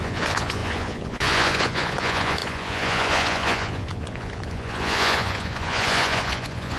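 Footsteps crunching and swishing through deep dry leaf litter, about one step a second, over a low rumble of wind on the microphone.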